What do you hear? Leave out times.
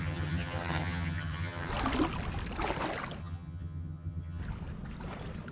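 Shallow water sloshing and lapping around someone wading.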